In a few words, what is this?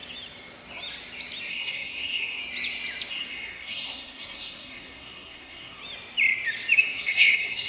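bird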